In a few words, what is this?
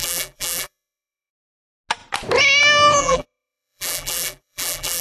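cat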